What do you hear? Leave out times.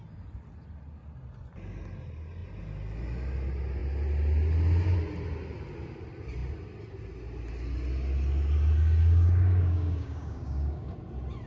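A herd of goats moving over stony ground.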